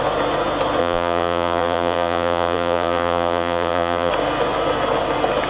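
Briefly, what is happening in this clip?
Electric stand mixer running steadily, its beater whipping vanilla buttercream frosting in the metal bowl during the final mix to make it fluffy.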